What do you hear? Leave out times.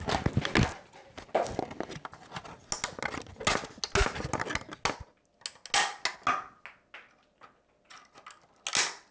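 PLA support material being snapped and pulled off a 3D-printed mask by hand.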